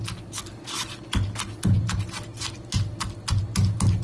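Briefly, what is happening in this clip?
Pestle pounding red chillies and garlic in a marble mortar for a Thai chilli paste.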